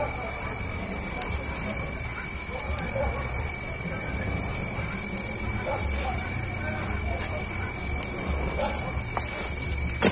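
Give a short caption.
Steady high-pitched insect trilling, crickets at night, over a faint low rumble.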